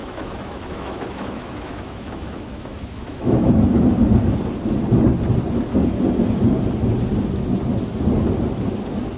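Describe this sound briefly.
Steady heavy rain with rolling thunder.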